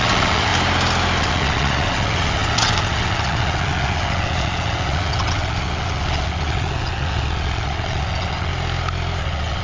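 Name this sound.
tractor engine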